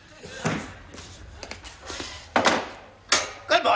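A door banging open, with a few sharp knocks and thuds, the two loudest a little under a second apart late on.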